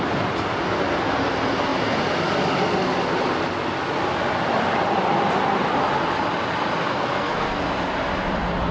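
A city bus driving past on a road, over steady traffic noise, swelling slightly around the middle as it goes by.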